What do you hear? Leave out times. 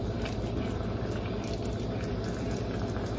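Creamy sauce simmering quietly in a pan around cod fillets, with faint scattered pops and ticks over a low steady hum.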